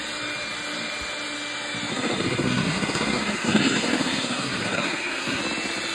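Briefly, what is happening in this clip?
Electric hand mixer running steadily, a motor whine that wavers slightly in pitch, its beaters churning thick mashed potatoes with irregular knocks against the bowl.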